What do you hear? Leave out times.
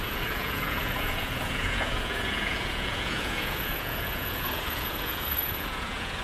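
Street ambience with motor traffic running past and a steady low rumble.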